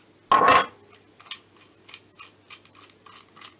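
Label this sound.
metal tool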